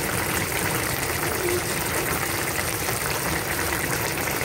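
Fish steaks and cherry tomatoes simmering in a wok of thin tomato-chilli sauce, a steady bubbling.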